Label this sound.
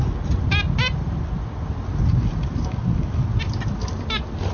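zebra finch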